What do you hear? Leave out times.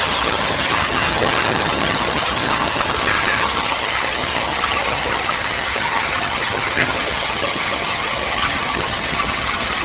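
Small woodland stream faintly trickling over rocks, a steady quiet babble with a couple of tiny ticks.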